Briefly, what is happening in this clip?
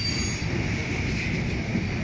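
Freight train's covered hoppers and tank cars rolling past close by: a steady rumble of steel wheels on rail with a high wheel squeal throughout.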